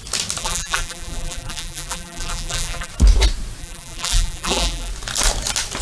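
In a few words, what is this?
card pack wrapper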